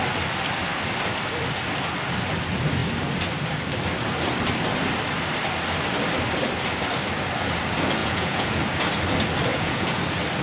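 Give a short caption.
Steady rain falling throughout.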